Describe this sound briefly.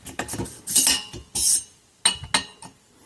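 Light metallic clinks and taps as a steel tool shaft is worked into the valve guides of a small-engine cylinder head, metal knocking against metal.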